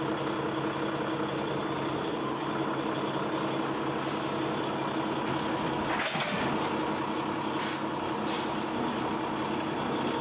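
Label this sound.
semi truck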